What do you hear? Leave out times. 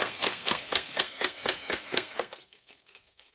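BQZ toy foam-dart blaster firing.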